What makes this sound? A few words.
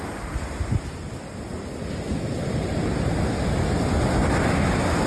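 ocean waves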